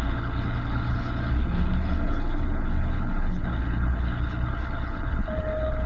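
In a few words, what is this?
fire truck siren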